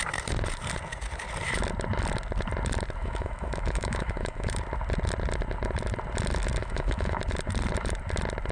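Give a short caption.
Hok skis scraping and crunching through deep fresh snow behind a pulling dog team.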